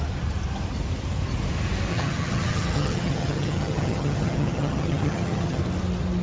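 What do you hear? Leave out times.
Road traffic passing on a highway: a continuous low rumble of vehicles.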